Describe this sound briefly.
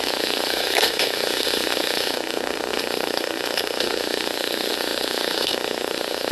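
Small electric gearbox motors of a Lego Technic remote-control car (Tamiya universal gearbox) whirring steadily as it drives, with scattered sharp clicks and knocks.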